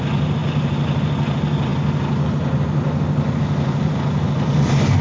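Iveco S-Way truck's diesel engine idling steadily, with a short faint hiss near the end.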